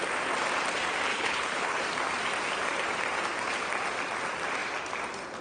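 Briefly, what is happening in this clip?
Audience applauding.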